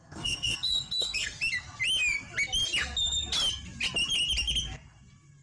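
Oriental magpie-robin (kacer) singing loudly: a rapid, varied run of whistled notes, slurred rising and falling glides and sharp clicks. It starts about half a second in and stops at about five seconds.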